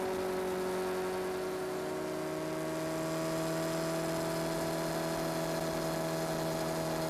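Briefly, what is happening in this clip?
Honda CBR1100XX Super Blackbird's inline-four at highway cruise, heard through Takkoni mufflers with straight pipes inside from a microphone under the seat.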